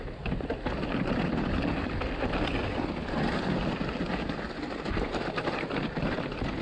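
Mountain bike riding down a rocky trail: a continuous crunching rush of tyres over loose stones, with frequent sharp knocks and rattles from the bike.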